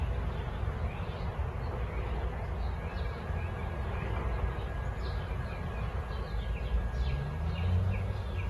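Small birds chirping in short, quickly repeated notes, busier in the second half, over a steady low rumble of city street traffic. About seven and a half seconds in, a vehicle's engine rises in pitch as it pulls away.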